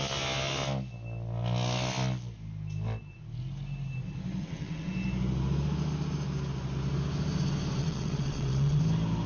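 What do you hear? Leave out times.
Six-wheel dump truck's diesel engine, with a loud open exhaust, revving hard under load as the truck strains in the mud.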